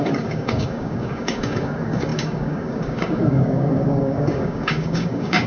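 Scattered light clicks, taps and rustles of a cat rolling and scuffling against a wall on a wood floor, the sharpest few clicks near the end, over a faint low hum.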